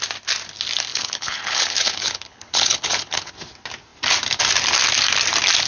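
Plastic wrapper of a Piggelin ice lolly crinkling as it is peeled open by hand, in fits with short pauses, loudest in the last two seconds.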